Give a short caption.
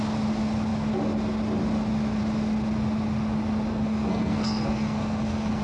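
Steady wind and sea noise on the open deck of a Great Lakes freighter in heavy weather, over a constant low hum.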